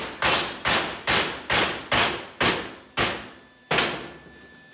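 Hammer blows on a metal pin, bending its end over: about nine sharp strikes, a little over two a second, slowing slightly and stopping about four seconds in.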